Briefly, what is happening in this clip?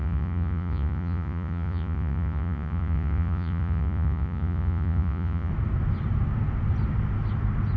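Steady low rumble of road traffic, with scattered short bird chirps.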